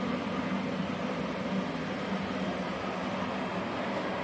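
Steady whirring hum and hiss of running welding-shop equipment, with no arc being struck.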